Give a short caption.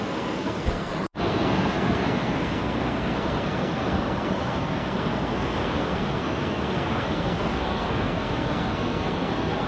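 Steady rushing of whitewater rapids.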